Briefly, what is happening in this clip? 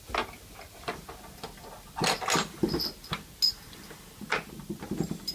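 SureFlap microchip cat flap.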